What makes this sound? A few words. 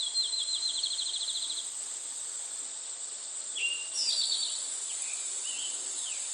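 birds and insects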